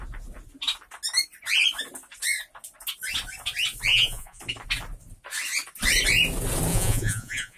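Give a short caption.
A flock of cockatiels chirping and calling in many short rising and falling chirps, with flurries of wing flapping.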